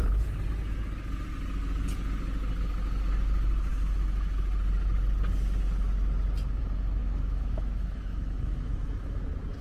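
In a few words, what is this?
truck engine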